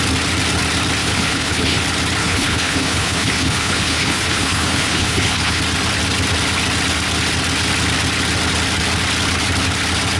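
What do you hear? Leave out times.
Bristol Hercules fourteen-cylinder, double-row sleeve-valve radial engine running steadily with its propeller turning.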